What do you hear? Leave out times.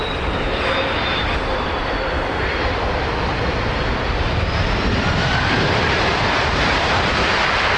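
Airbus A330 airliner touching down with a slightly falling engine whine.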